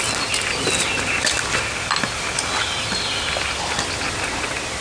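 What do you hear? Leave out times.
Footsteps of a man walking over the ground: a few scattered, faint crunches and clicks over a quiet outdoor background.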